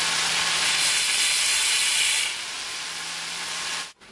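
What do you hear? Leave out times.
Electric angle grinder cutting a strip of black granite.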